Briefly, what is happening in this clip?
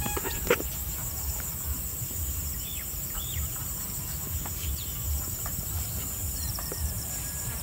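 Rural field ambience: a steady high-pitched insect buzz, with scattered short bird chirps and calls throughout. Underneath runs a low rumble of wind and handling on the phone's microphone.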